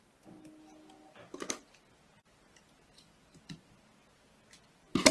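Small clicks and taps of jewelry pliers and copper wire being handled while wire-wrapping a ring, scattered and irregular, the loudest a sharp click about five seconds in.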